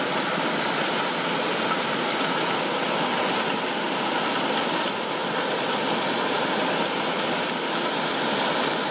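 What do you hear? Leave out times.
John Deere S680 combine running steadily as it harvests corn: its engine and threshing machinery make a loud, even hum with a few steady tones over a dense rushing noise.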